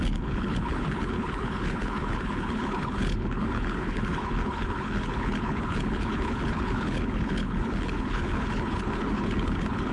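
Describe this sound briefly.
Loud, steady wind rush over a bicycle-mounted camera's microphone while riding a road bike at about 50 km/h.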